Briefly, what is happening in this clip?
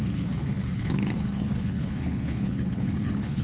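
ATV engine running hard and steadily.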